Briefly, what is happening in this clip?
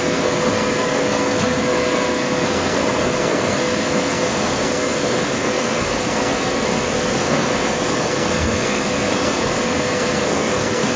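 Steady hum and airy hiss of an automatic transfer molding machine running, with a steady mid-pitched tone and no distinct knocks.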